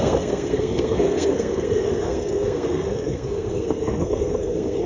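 Wind buffeting the phone's microphone while the person filming moves along behind the dog: a steady low rumble.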